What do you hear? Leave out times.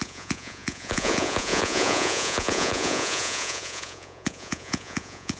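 A 49-shot Miami Vice firework cake firing.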